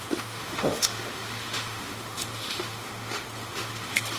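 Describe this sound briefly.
Close-miked chewing and crunching of raw soy-marinated seafood, with many short wet clicks and smacks.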